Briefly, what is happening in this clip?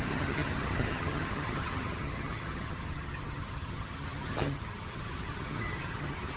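Street traffic noise.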